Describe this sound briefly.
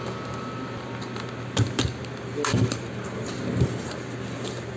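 Plastic parts of a Xiaomi Mi G10 stick vacuum's dust bin and filter set being handled and unclipped: scattered clicks and knocks.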